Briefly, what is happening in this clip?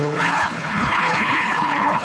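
Rally cars at speed, one after another, including a Ford Fiesta rally car and an Audi Quattro. The engines rev hard and drop back again and again through gear changes and corners, with some tyre noise.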